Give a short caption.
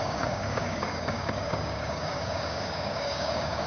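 A 15-inch-gauge diesel locomotive's engine running with a steady hum.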